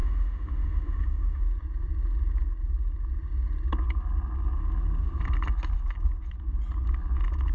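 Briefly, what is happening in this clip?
Steady low rumble of wind and road noise on a handlebar-mounted camera's microphone while riding a bicycle along a town street, with a few short knocks.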